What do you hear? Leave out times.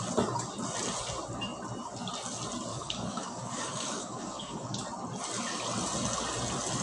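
Kitchen tap running into a sink while dishes are rinsed, with knocks and clatter of pans and utensils.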